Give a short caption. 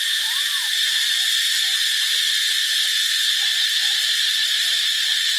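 Steady, dense chorus of insects, a high buzz that runs on without a break or change.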